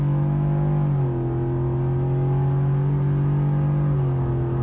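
Ford F-150's 5.0 V8 at wide-open throttle on its stock intake manifold and tune, heard from inside the cab as the truck accelerates hard. The engine note climbs steadily and drops twice, about a second and a half and four seconds in, as the automatic transmission shifts up.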